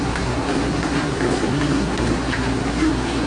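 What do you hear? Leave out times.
A cat licking and nibbling a peeled banana: small, wet, irregular mouth clicks and smacks.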